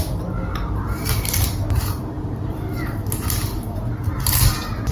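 Knife cutting into a raw salmon section on a plastic cutting board while filleting: faint, crisp slicing and scraping strokes, a few in a row, the strongest near the end.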